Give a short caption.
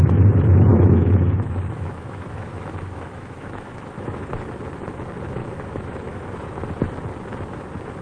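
Thunder.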